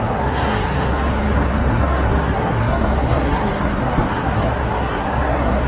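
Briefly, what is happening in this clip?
Push-pull commuter train pulling away from the station platform, a steady rumble of wheels and engine.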